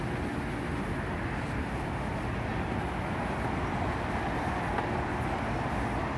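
Steady rumble of street traffic, an even noise with no single vehicle standing out.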